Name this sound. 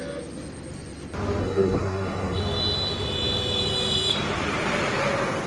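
vehicle horn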